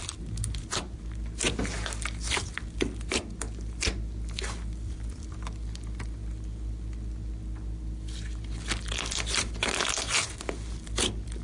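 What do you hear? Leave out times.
Glossy slime mixed with clay being squeezed, pressed and folded by hand.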